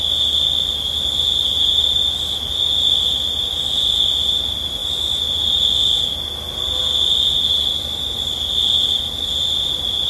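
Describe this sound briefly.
Crickets chirping in a continuous high trill that pulses gently in level.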